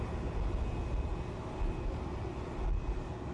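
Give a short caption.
Steady loud jet aircraft noise on the apron: a constant deep rumble with a thin, steady high whine over it.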